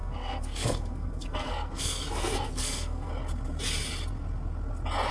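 A person eating with her hands, making several short breathy sniffs and sharp intakes of breath over a steady low hum.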